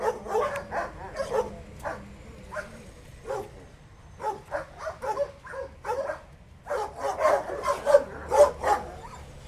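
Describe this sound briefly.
A dog barking over and over.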